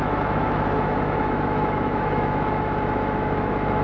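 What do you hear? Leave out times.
Ursus tractor's diesel engine running steadily under load while pulling a mounted plough through the soil, with a steady high whine over the engine's drone.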